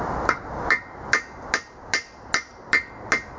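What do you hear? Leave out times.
Hammer driving a freeze plug driver, seating a new expansion plug into a small block Chevy 350's engine block.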